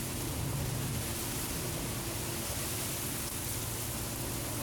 Leeuw-Saint-Pierre, Belgique - Wind in the reeds
The wind in the reeds and a small barge arriving in the sluice (Ruisbroeck sluis).
Sint-Pieters-Leeuw, Belgium, 13 August